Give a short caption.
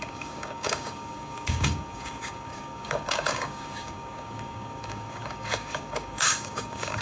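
Light plastic-and-metal clicks and knocks from handling a WE G39/SL8 gas blowback airsoft rifle and its short 5-round magazine.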